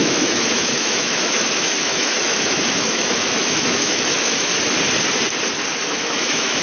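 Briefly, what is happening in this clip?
Heavy rain pouring down in a steady, dense hiss.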